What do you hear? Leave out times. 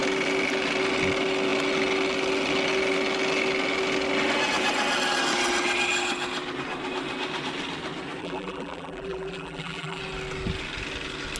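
Electric garden shredder running with a steady motor whine, its cutter grinding up branches pushed into the hopper.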